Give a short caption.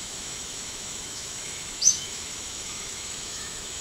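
Forest ambience: a steady high insect drone.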